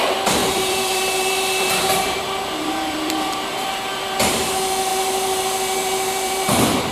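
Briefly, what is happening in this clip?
CNC plate drilling machine running: its spindles hum steadily with a whine while the drills cut into steel plate in long loud stretches, with a few sharp clunks in between.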